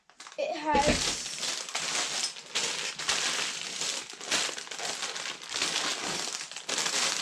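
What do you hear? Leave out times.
Sealed plastic bags of Lego pieces crinkling and rustling as they are pulled from the box and handled.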